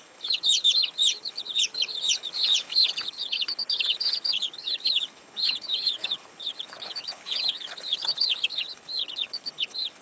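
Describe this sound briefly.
A brood of baby chicks peeping without pause.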